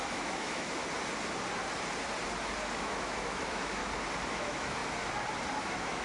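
Seawater that has come aboard surging and sloshing across a ship's flooded deck in a steady, unbroken rush.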